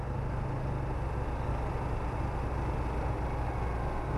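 Yamaha MT-03's 321 cc parallel-twin engine running steadily while the motorcycle is ridden along the road, with wind and road noise.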